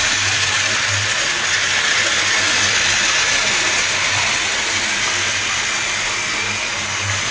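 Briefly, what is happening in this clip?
Motorized toy trains running on plastic track: a steady whir of small electric motors and plastic wheels on the track, without a break.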